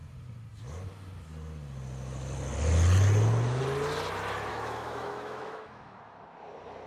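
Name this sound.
engine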